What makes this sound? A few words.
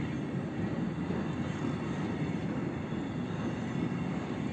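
freight train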